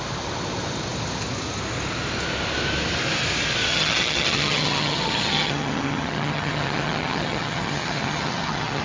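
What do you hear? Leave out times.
Steady city road-traffic noise: a continuous din of passing cars and vans.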